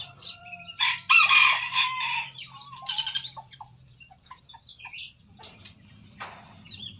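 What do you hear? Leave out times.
Small songbirds, bulbuls among them, chirping busily in quick, high repeated notes over a faint low hum.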